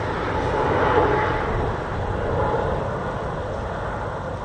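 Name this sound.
vehicle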